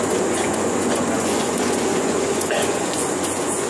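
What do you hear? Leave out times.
Steady background din around a homa fire ritual.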